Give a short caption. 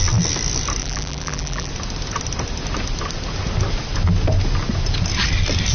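Fishing reel ticking faintly and fast while a hooked fish is played on a bent rod.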